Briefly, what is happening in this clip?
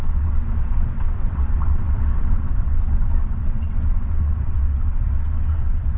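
Car being driven at city speed: a steady low rumble of engine and tyres on the road.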